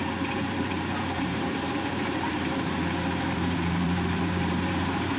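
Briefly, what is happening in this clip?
Kubota rice combine harvester running steadily as it cuts rice, its diesel engine giving a constant low hum with a wash of mechanical noise from the machinery.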